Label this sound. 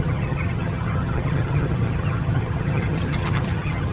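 birds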